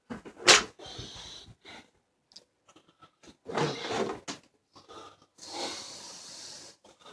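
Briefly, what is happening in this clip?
Scattered handling and movement noises from a person close to the microphone.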